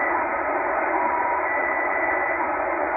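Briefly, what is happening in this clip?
Steady shortwave static from a Tecsun H-501X receiver in upper-sideband mode, tuned slowly upward through an empty part of the band: a high noise level with no station.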